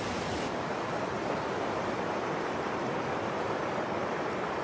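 Steady rushing of white water in river rapids.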